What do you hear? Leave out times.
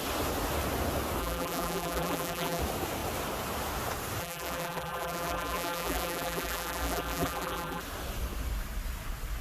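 Steady rushing wind and road noise from a 4x4 driving along a wet, grassy dirt trail, with a low rumble from the vehicle underneath.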